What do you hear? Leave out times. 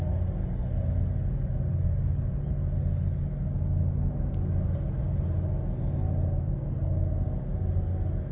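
Deep, steady engine rumble of a large container ship.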